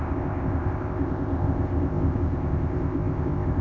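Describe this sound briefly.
Airliner cabin noise in flight: a steady rumble of engines and airflow.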